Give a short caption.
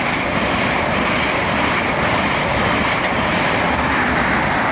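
A train passing close by on the main line: a long, steady rush of wheel and rail noise.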